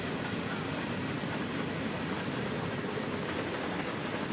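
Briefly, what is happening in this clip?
Freight train cars rolling past at speed: a loud, steady noise of steel wheels on rail with the rattle of the passing cars.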